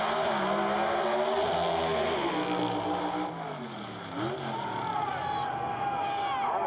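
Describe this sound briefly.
Gasser drag cars' race engines revving at the starting line.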